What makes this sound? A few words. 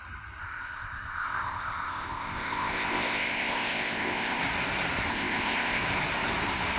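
electric train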